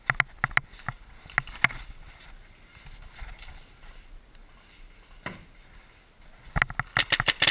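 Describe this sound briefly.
Paintball markers firing around the field: irregular sharp pops, sometimes in quick strings.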